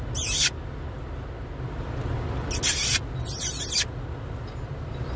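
Steady low rumble of a car's road and engine noise heard inside the cabin, with three short hissing swishes: about half a second in, near three seconds, and from three and a half to four seconds.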